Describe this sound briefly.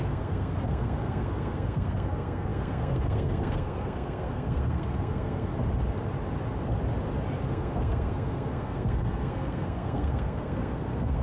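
Steady low road noise of a car driving at speed, heard from inside the cabin: tyre and engine rumble with no distinct events.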